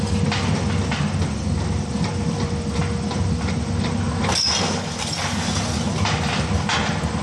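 Demolition crane's engine running steadily under an irregular clatter of brick and debris falling from the wrecked building, with one louder crash of falling debris about four seconds in.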